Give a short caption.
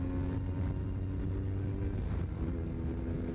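Yamaha YZF-R3's 321 cc parallel-twin engine through a Two Brothers full-system exhaust, heard on board while riding hard.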